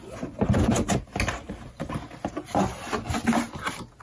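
A cardboard LEGO box being handled and opened and paper instruction booklets pulled out of it: irregular rustling, scraping and bumps, the loudest about a second in.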